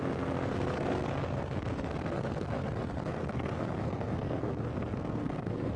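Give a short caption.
Yamaha Ténéré 700's 689 cc parallel-twin engine running under way, with wind and road noise.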